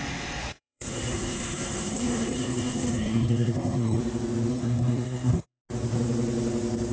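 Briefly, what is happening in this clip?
Ultrasonic cleaning tank with its degassing and microbubble circulation pump running: a loud, steady hum of several held tones over a hiss.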